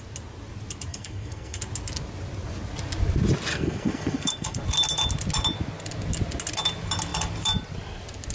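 Hand socket ratchet clicking in quick runs as bolts on the engine's front timing area are turned, with a few dull knocks about three and a half seconds in.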